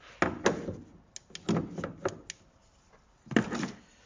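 Plastic knocks and clicks of a van's air filter housing cover being worked loose and pivoted off the small lugs that locate it at the back. There are several irregular knocks and clicks, the loudest about three and a half seconds in.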